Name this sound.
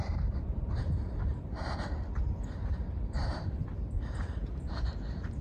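breathing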